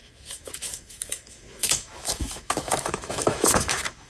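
Paper and plastic packaging of craft papers rustling and crinkling as they are handled, in scattered short crackles that begin about two seconds in, with one sharp tap near the end.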